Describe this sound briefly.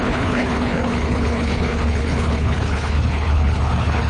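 Busy street traffic: motor scooters and cars passing close by in a steady stream.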